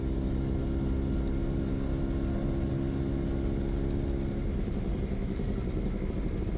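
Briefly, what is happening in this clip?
Vespa PX 150's single-cylinder two-stroke engine running through an aftermarket DRC Victory racing exhaust. It holds a steady speed.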